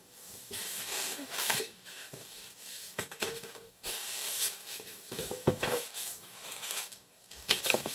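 A sheet of printed paper rustling and crinkling as it is handled and unfolded, going in irregular spells with a few sharper crackles and a brief pause about halfway.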